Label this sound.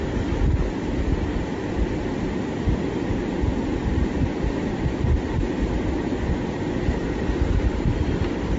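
handling noise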